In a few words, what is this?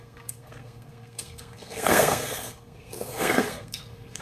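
noodle slurping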